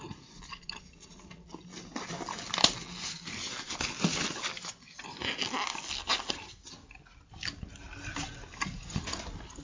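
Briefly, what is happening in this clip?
Close-miked chewing of a mouthful of medium-rare tomahawk steak: wet mouth and lip-smacking sounds with many short, sharp clicks.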